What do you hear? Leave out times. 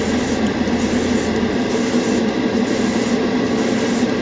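Dual-action airbrush spraying a wet coat of Humbrol acrylic paint.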